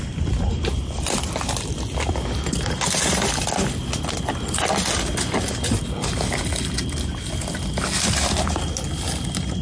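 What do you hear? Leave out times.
Scraping, crunching and rustling of footsteps on rocks and dry brush and of a capped plastic tube container being handled.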